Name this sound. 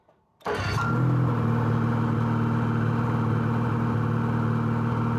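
snowmobile engine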